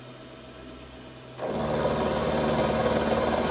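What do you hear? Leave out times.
Milling machine spindle and power feed running.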